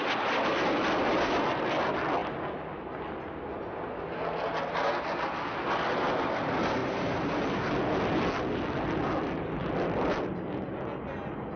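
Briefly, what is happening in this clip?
Jet noise from SEPECAT Jaguar jets with twin Adour turbofans passing overhead, a loud, even rushing sound with a crackle at its loudest.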